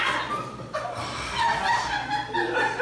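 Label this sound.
audience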